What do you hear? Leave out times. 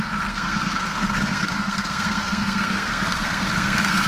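Single-engine light aircraft (Piper PA-18-150 Super Cub, 150 hp Lycoming four-cylinder) running steadily at low taxi power, with its propeller.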